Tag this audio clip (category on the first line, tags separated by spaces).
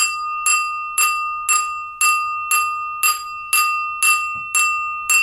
Sound effects > Other
applause cling clinging FR-AV2 glass individual indoor NT5 person Rode single solo-crowd stemware Tascam wine-glass XY